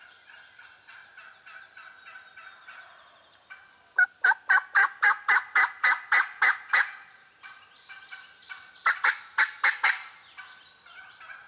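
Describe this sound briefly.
Turkey yelping.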